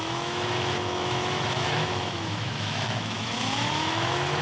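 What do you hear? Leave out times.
Several demolition derby cars' engines revving hard, their pitch rising and falling again and again as the drivers gun forward and back, with a few knocks of cars hitting.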